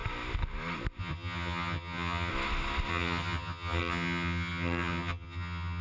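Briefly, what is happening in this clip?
Honda CRF250R dirt bike's single-cylinder four-stroke engine revving up and down again and again, its pitch rising and falling through the gears while being ridden hard around a motocross track. Wind rushes over the microphone, with sharp knocks from the bike hitting bumps.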